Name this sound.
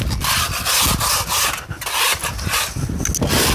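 surface scraping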